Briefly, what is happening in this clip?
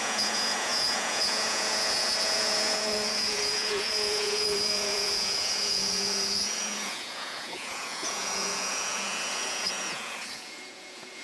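Triton plunge router spinning up with a quick rising whine.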